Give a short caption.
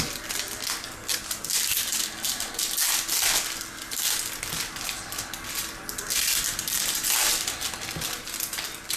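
Foil wrappers of Bowman Chrome baseball card packs crinkling and crackling as they are opened, with cards being flipped through and squared into a stack.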